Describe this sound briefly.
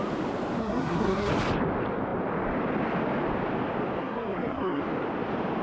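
Loud, steady rush of river whitewater rapids around a kayak, mixed with wind noise on the microphone.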